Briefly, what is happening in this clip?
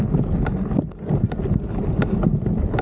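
Insta360 X3 camera rattling and knocking in a loose bike mount as the mountain bike rolls over rough dirt and grass, a steady stream of clicks and knocks over a low rumble of wind buffeting the microphone.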